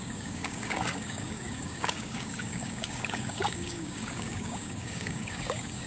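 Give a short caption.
Water sloshing and splashing in shallow water, with a dozen or so sharp clicks and knocks scattered through it.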